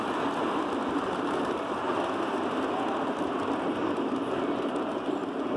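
Model passenger train running along a layout's track: a steady, even running noise with no distinct clicks or horn.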